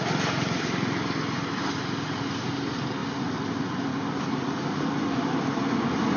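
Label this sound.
vehicle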